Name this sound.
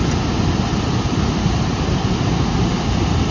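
waterfall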